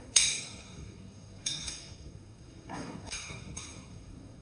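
Metal kitchen tongs clinking against a ceramic plate as chicken wings are picked up: a handful of sharp clinks, the loudest with a short ringing tail about half a second in.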